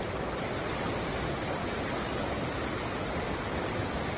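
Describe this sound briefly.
Mountain stream water rushing steadily in an even hiss.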